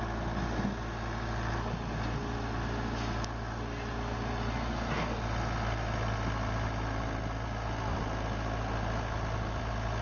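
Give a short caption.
Kobelco mini excavator's diesel engine idling steadily, heard up close through its open engine cover.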